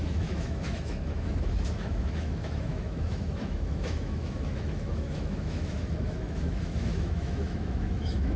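Inside a KAMAZ-6282 electric bus on the move: a steady low road rumble with scattered clicks and rattles, and a faint steady whine in the second half.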